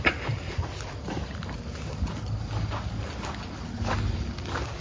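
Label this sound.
wind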